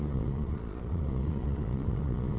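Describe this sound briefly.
Steady wind rush and road rumble while riding a Begode Blitz electric unicycle on the road, with no clear motor tone standing out.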